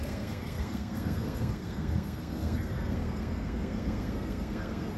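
Steady low rumble of city street noise, with traffic going by in the background.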